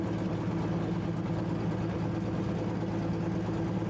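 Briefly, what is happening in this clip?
Pitts biplane's piston engine and propeller running steadily at low ground power, heard close up from the cockpit.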